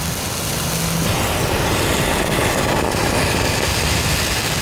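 Small fire of potassium permanganate and sugar catching in a tinder bundle: a steady hiss of flame with faint crackles, growing slightly louder.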